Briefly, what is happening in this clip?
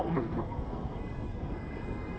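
Electric pusher motor and propeller of a Wing Wing Z-84 foam flying wing whining in flight: a set of thin, steady high tones that shift slightly in pitch as the throttle changes.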